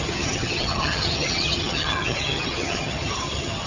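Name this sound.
bird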